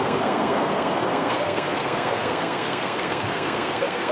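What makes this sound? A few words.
waterfall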